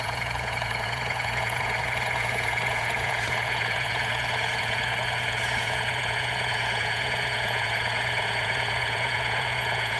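Metal fidget spinner spinning flat on a tabletop, its bearing giving a steady whir with a low hum under it.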